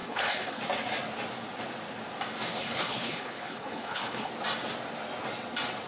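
Metal spatulas clacking and scraping on a steel teppanyaki griddle as diced meat and green peppers are tossed, with a steady sizzle underneath. The sharp clacks come at irregular intervals all through.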